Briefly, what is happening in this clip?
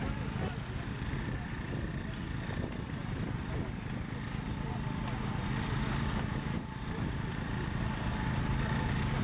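An engine running steadily, with several people talking over it.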